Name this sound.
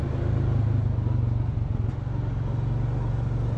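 ATV engine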